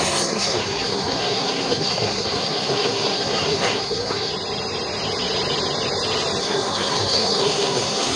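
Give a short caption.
Woodworking table saw running steadily as boards are fed through it, its high whine dipping and recovering several times as it cuts, with short bursts of high hiss.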